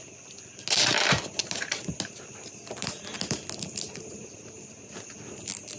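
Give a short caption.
Small clicks and scrapes of watch parts being handled and pressed together while a G-Shock DW-6600's bezel and band are swapped.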